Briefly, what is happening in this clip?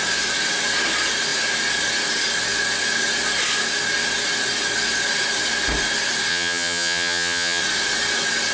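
Feima Pro 1K drum coffee roaster running early in a roast, its drum turning at about 52 RPM with a pound of beans tumbling inside and the burner lit, before the turning point. It makes a steady hiss with a steady high whine.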